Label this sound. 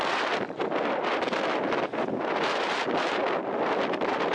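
wind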